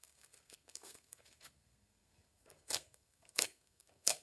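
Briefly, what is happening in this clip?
Glossy slime squeezed, kneaded and poked by hand: a run of wet, sticky clicks and pops in bursts.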